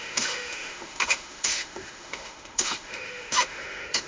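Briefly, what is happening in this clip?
A metal spoon stirring chicken karahi in a metal karahi, knocking and scraping against the pan at irregular intervals, over a light sizzle of frying.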